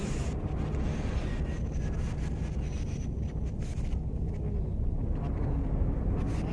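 Steady low rumble of a boat engine running, with wind noise on the microphone.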